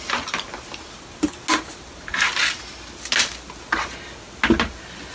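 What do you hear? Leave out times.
Sewing scissors and tools being picked up and set down on a cutting mat: a scatter of light clicks and knocks.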